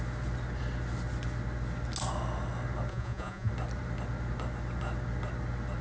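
Steady low room hum with faint scattered ticks, and one sharp click about two seconds in.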